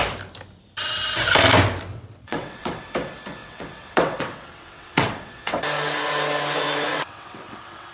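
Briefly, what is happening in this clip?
Red cordless power tools fastening hardware cloth and hinges to treated-lumber panels.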